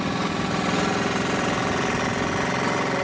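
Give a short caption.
An engine running steadily at an even speed, a dense, continuous hum with a fine regular pulse.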